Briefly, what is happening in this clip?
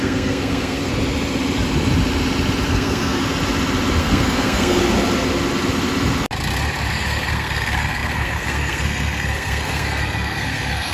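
Hydra mobile crane's diesel engine running steadily while it lifts a dumper's tipping body.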